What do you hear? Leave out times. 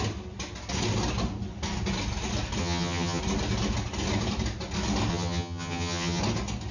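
Chevrolet Corvette V8 fitted with a BTR Stage 4 camshaft running at a loud, uneven idle.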